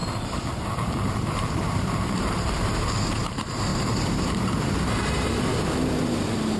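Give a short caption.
Steady road and traffic rumble heard from a bicycle's handlebar-mounted camera riding in city traffic.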